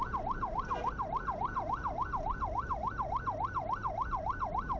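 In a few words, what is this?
ambulance siren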